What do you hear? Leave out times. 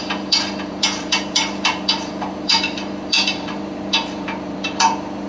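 Handling of a two-piece metal work table being fitted around a piston rod.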